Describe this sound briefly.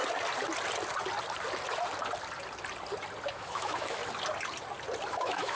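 Small waves lapping against the hull of a wooden rowing boat.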